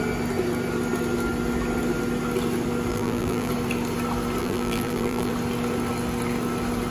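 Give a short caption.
Horizontal slow (masticating) juicer running steadily, its motor giving a low, even hum as the auger crushes pomegranate arils, with a few faint crackles. Juice trickles from the spout into the cup.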